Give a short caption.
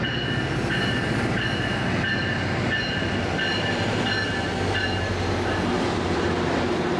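GO Transit diesel locomotive and bilevel passenger coaches running past the platform: a loud, steady rumble of engine and wheels on rail.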